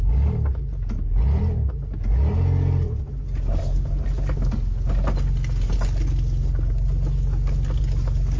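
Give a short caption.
Mitsubishi Pajero's 3.0-litre V6 engine and drivetrain running steadily while driving off-road, heard inside the cabin as a low, steady drone.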